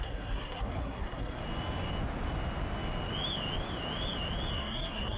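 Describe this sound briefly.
Wind buffeting the microphone and sea water churning along the hull of a ferry under way, over the steady low rumble of the ship.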